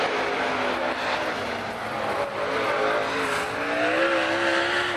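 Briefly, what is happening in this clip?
Race car engines running, their pitch wavering up and down.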